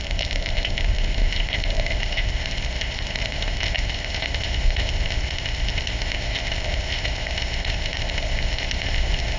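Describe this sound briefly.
Underwater sound of a shallow coral reef picked up by a submerged camera: a steady muffled water wash dotted with many fine crackling clicks, and a few sharper clicks now and then.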